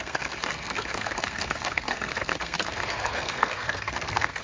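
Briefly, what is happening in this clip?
Large crowd applauding with dense, steady clapping. The last held brass chord of the wind band dies away just as the clapping begins.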